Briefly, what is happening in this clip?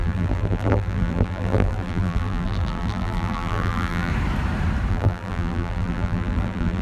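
Steady, loud low rumble of engine, tyres and road heard inside the cabin of a 1960 Plymouth Belvedere cruising at highway speed, with wind noise.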